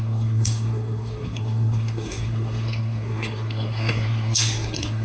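Close-up mouth sounds of a person biting into and chewing a soft siopao bun: soft wet clicks, with one sharper click about four seconds in. A steady low hum runs underneath.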